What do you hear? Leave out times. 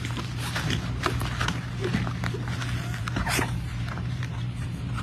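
Four-week-old puppies moving about on their bedding: faint, irregular rustling, scratching and small clicks.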